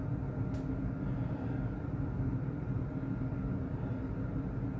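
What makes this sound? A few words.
hum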